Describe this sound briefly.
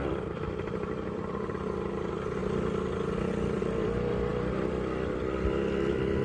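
Motorcycle engine running under way, heard from on the moving bike.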